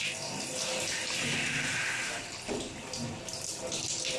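Handheld shower head spraying cold water over a man's head and body, a steady hiss and splash of running water.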